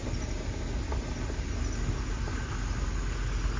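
Steady rumble of a Maruti Suzuki Jimny on the move, engine and road noise heard from inside the cabin.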